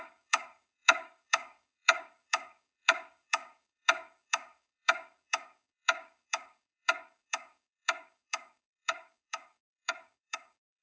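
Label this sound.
clock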